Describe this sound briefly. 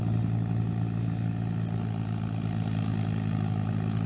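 New Holland 3630 tractor's three-cylinder diesel engine running at steady revs while pulling two loaded sugarcane trolleys.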